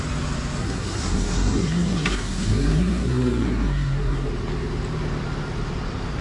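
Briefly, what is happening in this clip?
Street traffic.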